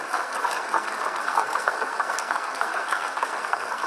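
Audience and performers applauding, a steady dense patter of many hands clapping.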